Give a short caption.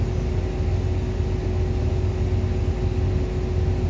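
Bus interior noise as the bus rolls slowly up to a stop: the engine rumbles low under a steady hum.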